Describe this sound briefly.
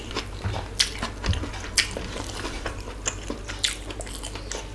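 A person chewing and smacking while eating chicken pulao and fish masala by hand: irregular wet clicks and mouth smacks.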